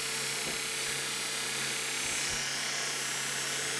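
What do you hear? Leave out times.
Homemade surface belt grinder running steadily: a 2 HP electric motor drives the abrasive belt at about 32 m/s with a constant hum, and the belt grinds a 52100 steel blank with a steady hiss.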